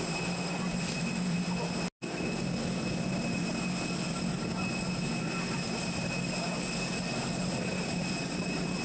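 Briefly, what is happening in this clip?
Loud, steady engine and machinery noise on an airport apron and inside an apron shuttle bus: a constant high whine over a low hum.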